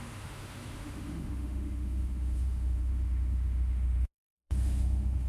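A vehicle's engine and road rumble heard while it is being driven, swelling as it picks up speed about a second in. The sound cuts out completely for about half a second near the end, then resumes.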